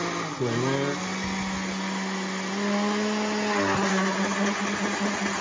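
Oster countertop blender motor running, churning a thick load of plain yogurt with chopped onion, cucumber and mint. The pitch dips briefly less than a second in, then holds steady, and the sound shifts about four seconds in.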